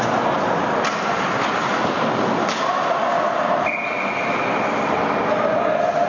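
Ice hockey rink ambience during play: a steady wash of crowd voices and skating noise, with a couple of sharp clacks of stick or puck. A held high note comes in about three and a half seconds in.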